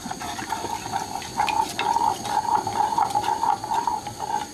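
Wooden spoon stirring warm white wine in a stainless steel saucepan, with many small scrapes and taps of the spoon against the pan and a swish of liquid. The wine is not yet bubbling.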